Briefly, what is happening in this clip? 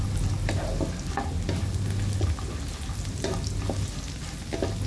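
Chopped garlic, chillies and crispy pork belly sizzling in hot oil in a nonstick wok while a wooden spatula stirs them, with occasional sharp knocks and scrapes of the spatula against the pan. This is the garlic and chillies being stir-fried until fragrant.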